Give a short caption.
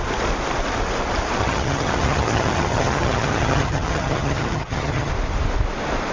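Whitewater river rapids rushing steadily at high water, a fast current too strong to wade, with wind buffeting the microphone.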